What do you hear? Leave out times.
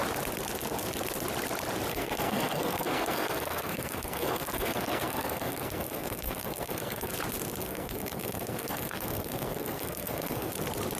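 Wood campfire crackling and popping.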